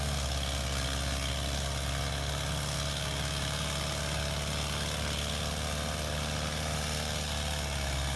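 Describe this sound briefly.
Modified antique farm tractor engine working hard under load while pulling a weight-transfer sled.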